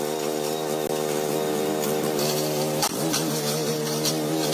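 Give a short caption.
Small gasoline engine of a piece of lawn equipment running steadily at high speed, its pitch holding nearly constant with only slight swells in loudness.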